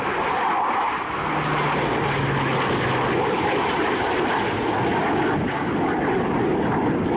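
Eurofighter Typhoon, with its twin jet engines, and a Spitfire flying past in formation, heard as one loud, steady jet noise that swells about half a second in and holds.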